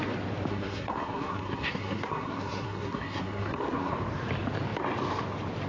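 Tennis rally: a ball struck back and forth by rackets, a sharp hit every second or so, with the players' footsteps on the court between the hits.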